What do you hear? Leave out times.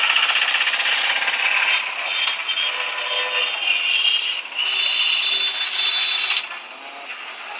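Busy roadside traffic noise, with vehicle horns sounding.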